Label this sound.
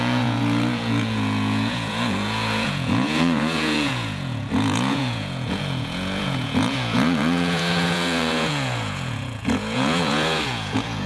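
motorcycle engine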